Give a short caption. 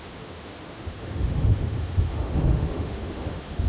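Thunderstorm: steady rain hissing throughout, with deep rolls of thunder.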